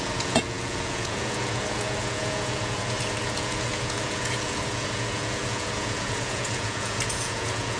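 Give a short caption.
Butter-and-honey sauce sizzling and bubbling in a wok over a steady, low mechanical hum.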